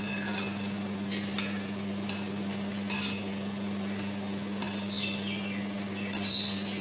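Metal spoon clinking and scraping against a ceramic bowl as food is scooped up, a series of light, irregular strikes with the loudest about two-thirds of the way through. A steady low hum runs underneath.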